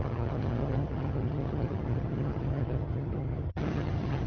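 Toy train running along its narrow-gauge track: a steady rumble of wheels and running gear with a low hum underneath. The noise breaks off for an instant about three and a half seconds in, then carries on the same.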